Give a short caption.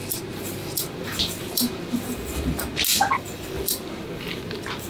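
Hair-cutting scissors snipping and sliding through sections of hair to take out bulk.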